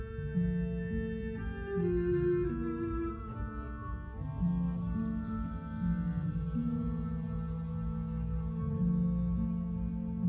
Kienitz, Letschin, Kirchencafe - Tempeljazz, concert
stepping inside the church, listening to a concert by Manfred Sperling, Papasax and Nikolas Fahy, remarkable sounds of a Hang, a new percussive instrument
(Sony PCM D50, DPA4060)